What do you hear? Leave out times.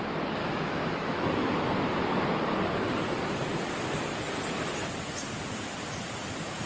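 Rushing water of a waterfall and rocky stream: a steady, loud rush of noise that shifts abruptly in tone and level several times.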